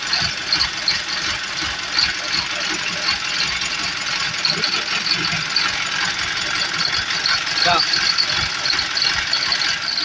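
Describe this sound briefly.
An engine running steadily.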